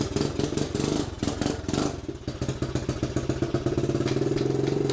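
A 110cc pit bike's single-cylinder engine revved in place, loud and close, held at a fairly steady high speed with rapid firing pulses and a slight dip in pitch about two seconds in.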